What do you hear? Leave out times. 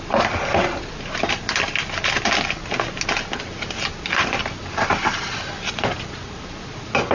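Glass cups and kitchenware clinking and knocking on a kitchen counter: a busy string of sharp taps and clatters.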